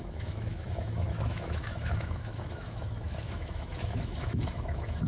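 Two wooden spoons stirring and turning cabbage leaves in a steel wok, with two light knocks of a spoon against the pan near the end, over a steady low hum.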